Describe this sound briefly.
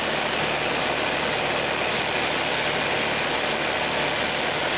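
Light propeller aircraft in flight, heard from inside the cabin: a steady engine drone with a low hum under a constant hiss of rushing air.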